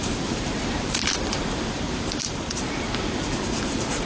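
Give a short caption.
A few light, sharp clicks and taps from handling a glitter brush pen and a small wooden word cutout.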